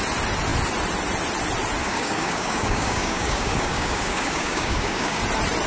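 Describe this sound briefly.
Fast-flowing floodwater rushing down a street: a steady, even rush of water noise.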